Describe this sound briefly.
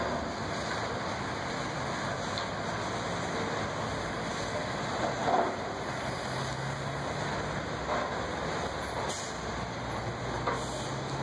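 Diesel engine of a long-reach demolition excavator running and revving.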